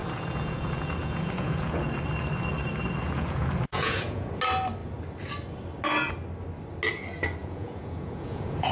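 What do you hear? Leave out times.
Instant noodles simmering in a steel kadhai with a steady low hiss.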